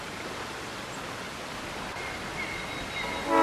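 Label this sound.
train horn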